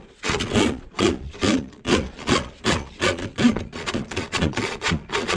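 Drain-auger cable scraping through a kitchen sink drain in quick repeated push strokes, about two to three a second. The cable is being worked against a grease clog that it will not get through.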